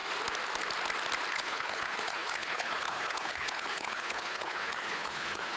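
Large audience applauding steadily: dense, continuous clapping from a hall full of people.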